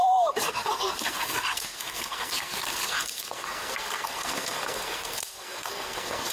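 A short whining vocal cry that rises and then falls in pitch, followed by a run of scattered sharp clicks and ticks.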